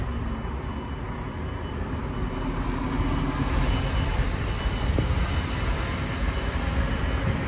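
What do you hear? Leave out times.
Single-decker buses pulling away and manoeuvring, engines running.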